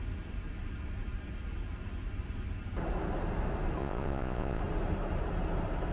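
Steady in-flight cabin noise of a Boeing 777-300ER: a low rumble under a rush of air. About two and a half seconds in it steps up at once to a louder, hissier rush.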